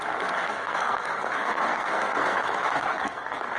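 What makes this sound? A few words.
applause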